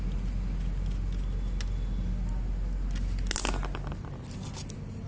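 Light clicks and ticks of wire and plastic switch-plate parts being handled, over a low steady hum that fades out about three and a half seconds in. The loudest sound is a short clatter of clicks just before the hum fades.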